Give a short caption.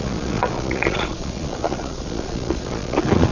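Close-up eating sounds: a person chewing and smacking on rice and spicy adobo eaten by hand, with many short, irregular mouth clicks.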